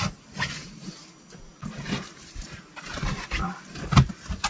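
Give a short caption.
Fabric boat sunscreens being handled, folded and rolled up: irregular rustling and swishing of the cloth.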